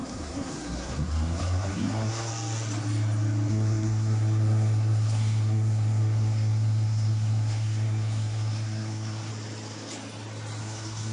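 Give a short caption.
Automatic wire straightening and cutting machine running.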